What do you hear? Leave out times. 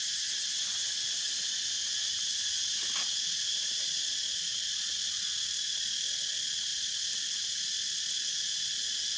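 Steady, unbroken insect chorus, a dense high-pitched chirring in several layered pitches.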